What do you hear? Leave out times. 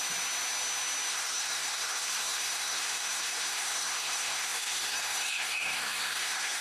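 Table saw running with a steady high whine while cutting wood.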